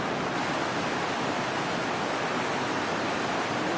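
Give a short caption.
Rushing water: a steady, unbroken rush of flowing water with no pauses or changes.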